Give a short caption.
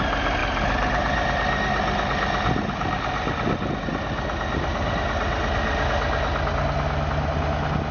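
Case 970 tractor's 6.6-litre six-cylinder diesel engine idling steadily.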